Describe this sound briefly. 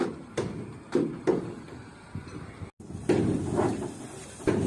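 Irregular metal banging and clanging: hammer blows on the steel body and framing of a bus being broken up for scrap, coming in quick clusters of strikes.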